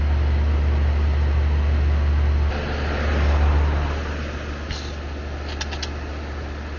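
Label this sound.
machine hum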